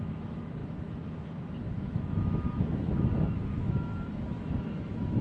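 Low, uneven rumble of engines from heavy equipment and trucks moving around a construction site.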